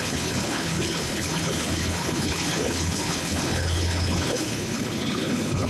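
Motorcycle engine running at low speed, with scattered small knocks and rattles as the bike rides over a rough, patchy lane. The engine hum grows louder for about a second, about three and a half seconds in.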